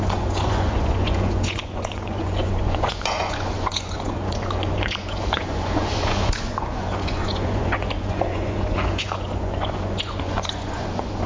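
Biting and chewing of a fried chicken drumstick, with wet squishes as rice is mixed by hand, in many short irregular crackles over a steady low hum.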